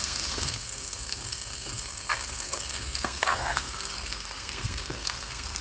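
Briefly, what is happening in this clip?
Diced chicken sizzling in hot oil in a wok, stirred with a wooden spoon that scrapes and knocks against the pan; cooked rice is tipped in and stirred through.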